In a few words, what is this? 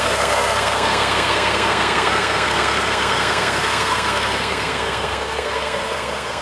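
truck engine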